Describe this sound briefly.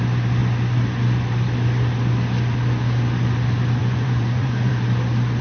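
Steady low machine hum at an even level.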